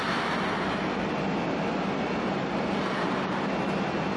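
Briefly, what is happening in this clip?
Keisei 3000 series electric train at an underground platform.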